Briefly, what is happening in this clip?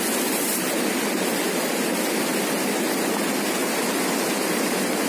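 Fast river rapids rushing steadily, a continuous even roar of whitewater.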